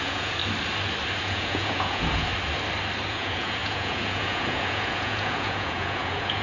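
Boondi frying: drops of gram-flour batter pressed through a perforated spoon sizzle steadily in well-heated cooking oil.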